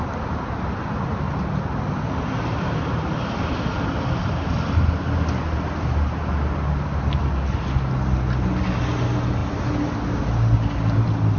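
Steady low rumble of road traffic, with deep sustained tones that shift in pitch a few times.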